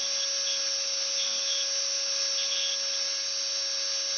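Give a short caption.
Powered engraving machine switched on.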